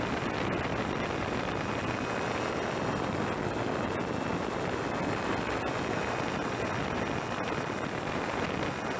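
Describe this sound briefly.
Multirotor drone's electric motors and propellers running in flight, a steady high whine over rushing wind noise, heard from the camera mounted on the drone.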